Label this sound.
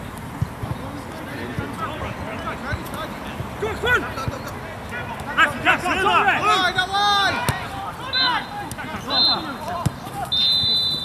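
whistle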